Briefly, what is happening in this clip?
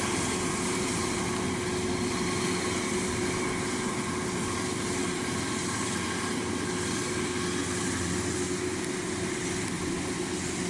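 Kubota DC-93 combine harvester running steadily under load as it cuts and threshes rice: its diesel engine and machinery give a continuous, even drone with a steady tone through it.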